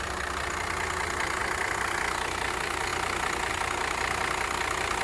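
1995 Dodge Ram 3500's 5.9-litre Cummins inline-six diesel idling steadily, heard up close in the engine bay.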